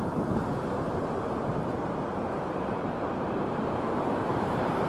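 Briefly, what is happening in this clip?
Steady rumble of a landing Airbus A380's jet engines mixed with road traffic noise.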